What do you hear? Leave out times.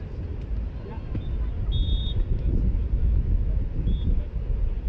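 Wind rumbling on the microphone over distant voices at a beach volleyball court.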